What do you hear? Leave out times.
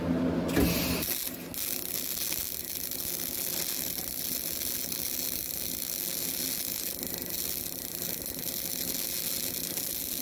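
CO2 MIG welding arc crackling and sizzling steadily as a vertical bead is run with an upward half-moon weave.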